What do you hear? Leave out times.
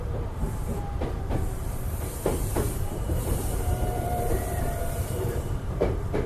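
Semboku Rapid Railway 7020-series electric train running, heard from inside the car over the motor bogie: a steady low rumble of wheels on rail, with several sharp clicks at uneven spacing and a faint tone from the Hitachi two-level IGBT drive equipment.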